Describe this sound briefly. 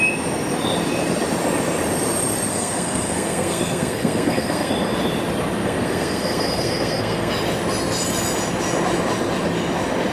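Freight train cars rolling steadily past with a continuous rumble, their steel wheels squealing against the rails in high, wavering whines that come and go, typical of wheel flanges grinding through a curve.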